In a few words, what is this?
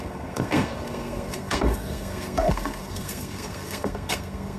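tyre inflator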